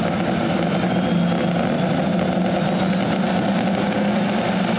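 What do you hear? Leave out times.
International semi truck's turbocharged diesel engine running under heavy pull.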